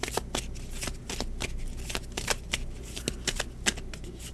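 A deck of cards being shuffled by hand: a quick, irregular run of soft snaps and clicks as the cards slap and slide against each other, thinning out near the end.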